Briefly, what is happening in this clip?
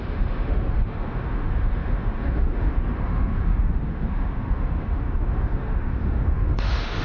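Strong gusty wind buffeting the microphone in a loud low rumble, mixed with the noise of jet airliners landing.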